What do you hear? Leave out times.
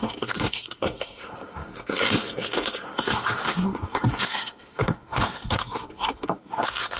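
Sealed trading-card hobby box being torn open by hand: crackling plastic wrap, tearing cardboard and rustling of the foil packs inside, in many short irregular bursts.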